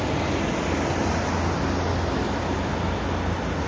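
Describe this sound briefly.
Busy multi-lane city traffic heard from above.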